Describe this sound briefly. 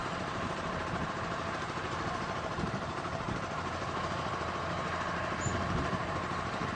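Kubota DC-93 rice combine harvester running steadily under load while cutting and threshing, its diesel engine and threshing machinery making a continuous drone with a steady whine.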